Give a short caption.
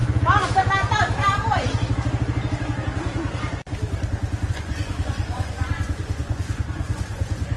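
Small motorbike engine running steadily close by.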